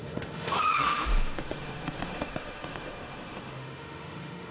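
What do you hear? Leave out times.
A car speeding away.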